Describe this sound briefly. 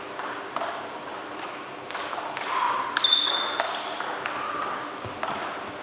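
Table tennis rally: the plastic ball clicking off bats and table in quick, irregular strokes, with voices in the hall.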